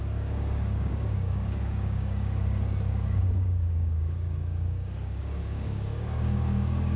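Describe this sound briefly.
Side-by-side UTV engine running, a low drone that rises and falls with the throttle as it drives a dirt trail, heard from on board.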